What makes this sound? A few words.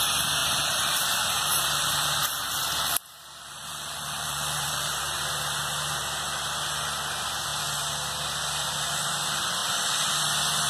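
tractor engine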